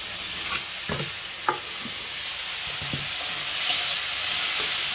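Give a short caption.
Chickpea and potato masala sizzling in a steel kadai as it is stirred with a flat spatula, giving a steady frying hiss. The spatula scrapes and taps against the pan a few times.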